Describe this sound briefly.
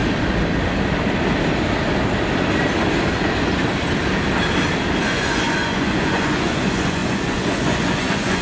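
Freight train's cars rolling past: a steady, loud rumble of steel wheels on the rails that holds unchanged throughout.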